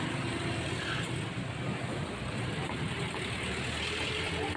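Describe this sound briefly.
Busy street ambience: motor vehicle engines running steadily nearby, with scattered voices in the background.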